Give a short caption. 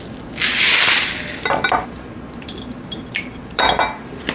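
Metal spoon clinking and tapping against a glass Pyrex measuring cup as marinade ingredients are spooned in.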